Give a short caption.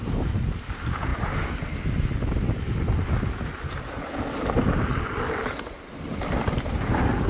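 Wind buffeting the microphone over the rumble and rattle of a mountain bike running fast down a dry dirt trail.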